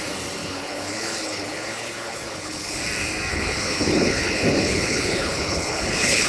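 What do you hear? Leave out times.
A train running with a steady mechanical drone and hum, swelling and easing a little.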